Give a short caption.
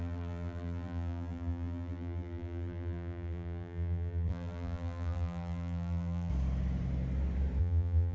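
Heavy diesel semi-truck engines running as the trucks pull past at low speed: a loud, deep, steady drone. The engine sound changes abruptly several times.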